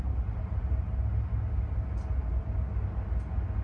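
Wind buffeting the microphone: a steady, uneven low rumble, with a faint steady hum above it.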